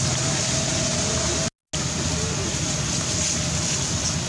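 Steady low rumbling background noise that drops out completely for a moment just under two seconds in, then carries on.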